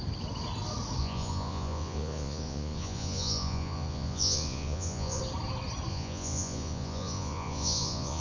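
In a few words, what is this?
bird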